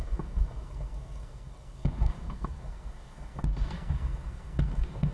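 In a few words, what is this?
fireworks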